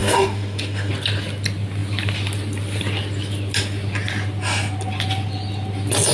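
A toddler sucking and slurping on a watermelon ice lolly, with a few short wet mouth clicks and a longer slurp near the end, over a steady low hum.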